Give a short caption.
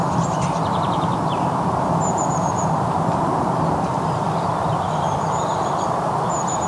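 Shallow stream running steadily over stones, a constant rushing noise, with short high bird chirps now and then.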